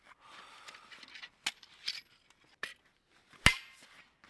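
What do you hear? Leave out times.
Camping gear being handled and a folding saw being opened: scattered clicks, knocks and rustles.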